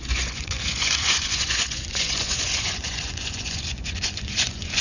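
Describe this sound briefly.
Close handling noise.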